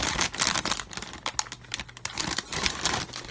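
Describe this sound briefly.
Clear plastic bags around injection-moulded model-kit sprues crinkling and crackling in irregular bursts as the bagged parts are handled and moved.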